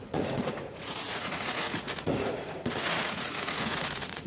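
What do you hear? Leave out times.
Aerial fireworks crackling: dense, rapid popping and crackling from stars bursting overhead.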